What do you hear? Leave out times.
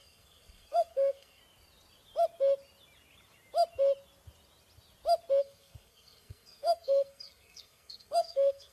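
Small cage birds, finches and canaries, chirping and twittering faintly in high, short notes.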